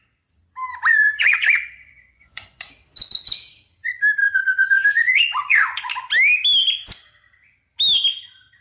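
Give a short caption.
Medan-type white-rumped shama (murai batu) singing vigorously.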